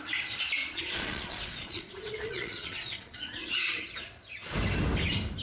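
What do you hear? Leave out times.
A mixed flock of ducks and chickens feeding at a bowl of wet mash: bills pecking and dabbling in the feed in quick, constant clicks, with soft low calls and high chirps throughout.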